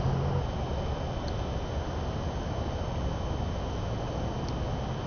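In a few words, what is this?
fish finder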